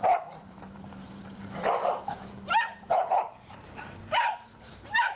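Spitz-type dogs barking during play: a string of about seven short, high barks at uneven intervals, a few in quick succession.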